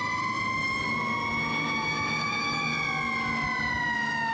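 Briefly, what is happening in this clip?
Fire engine sirens wailing.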